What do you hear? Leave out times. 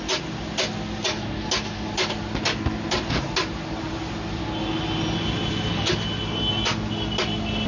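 Automatic agarbatti (incense-stick) making machine switched on for a test run: a steady electrical hum.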